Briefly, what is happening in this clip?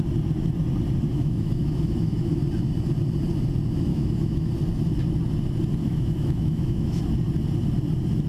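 Steady in-flight cabin noise of a Boeing 777-300ER: a low rumble of airflow and GE90-115B engine drone, with faint steady high tones above it, as the jet descends slowly in a holding pattern.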